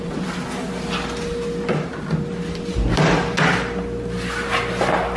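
Two sharp knocks about half a second apart, over a faint steady hum, with lighter knocks and rustling around them.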